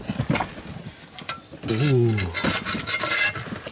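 Wooden oven door being pulled out of the mouth of an adobe (earth) oven, scraping and knocking against the earthen rim, with scattered scrapes and a dense burst of scraping in the second half.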